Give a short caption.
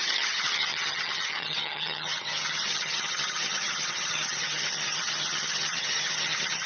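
Corded rotary hammer drill boring into a concrete floor, running steadily at full speed.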